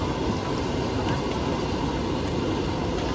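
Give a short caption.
Instant noodles frying in a large steel wok, a steady hiss of sizzling and steam.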